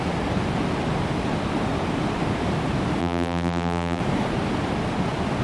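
Steady rush of the West Fork of the Pigeon River, a mountain stream, pouring over a waterfall and tumbling among boulders.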